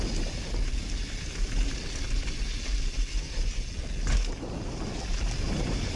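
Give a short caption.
YT Capra mountain bike descending a rocky dirt singletrack at speed: tyres rolling over dirt and loose stones, with the bike rattling and knocking over rocks, under heavy wind buffeting on the camera microphone.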